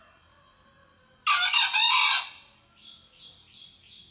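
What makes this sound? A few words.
junglefowl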